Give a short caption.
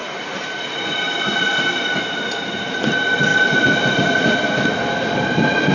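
Southeastern Class 395 Javelin high-speed electric train running through the station: a steady high whine made of several tones over the rumble and clatter of wheels on the rails, growing louder throughout.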